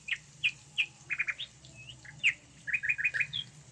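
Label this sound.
bird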